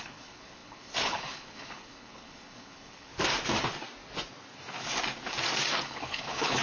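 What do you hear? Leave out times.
Rummaging through a heap of papers and objects.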